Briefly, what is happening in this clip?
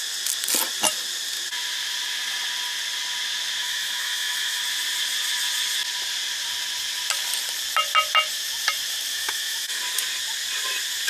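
Steady, high-pitched chorus of insects such as crickets or cicadas, with a few sharp clicks and knocks over it.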